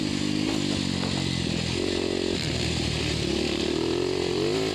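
TM 300 Fi four-stroke enduro motorcycle engine under way, heard from on the bike: the revs waver and drop off about two seconds in, then climb steadily again toward the end.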